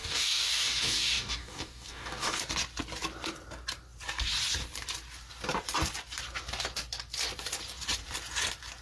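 Gloved hands handling trading cards and clear plastic card holders: a soft sliding swish about half a second in, then scattered light clicks and plastic rustles as a card is slipped into a sleeve and a rigid top loader.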